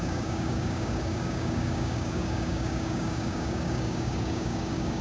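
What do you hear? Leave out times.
A New Jersey Transit Arrow III electric multiple-unit train standing at the platform, its onboard equipment giving a steady hum with a steady low rumble and a held tone.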